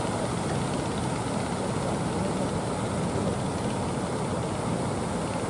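Heavy surf breaking on a beach: a steady, even rush of water noise with no single wave standing out.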